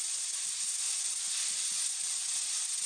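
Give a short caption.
Stovetop pressure cooker venting steam through its release valve after cooking.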